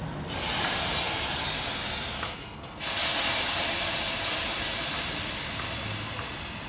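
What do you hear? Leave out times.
Compressed air venting with a loud hiss from a ScotRail electric multiple unit standing at the platform, in two bursts.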